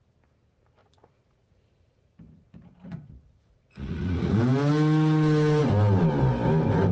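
Cordless drill-driver running a self-tapping screw into sheet-metal cladding. After a few faint taps, the motor spins up about four seconds in, runs with a steady whine for about two seconds, then slows and drops in pitch before stopping.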